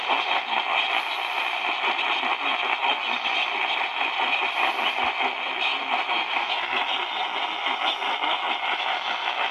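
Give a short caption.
Weak AM broadcast from WWL 870 playing through a small portable radio's speaker: a voice reading the Emergency Alert System flash flood warning, half-buried in static and hiss.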